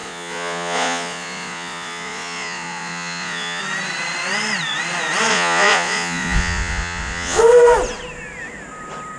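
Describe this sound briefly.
Motors and propellers of an 800 mm MaydayQuadWorks Patriot X X-Class racing quadcopter whining in flight, the pitch wandering up and down with throttle.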